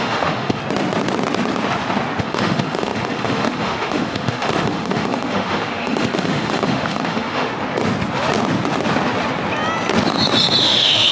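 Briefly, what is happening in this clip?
Fireworks finale: many aerial shells and ground fountains going off together in a dense, continuous crackling and popping. Three long whistles falling in pitch cut through it.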